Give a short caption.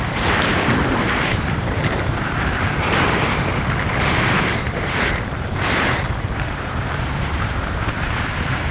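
Wind buffeting the microphone in a steady low rumble.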